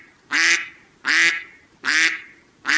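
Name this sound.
duck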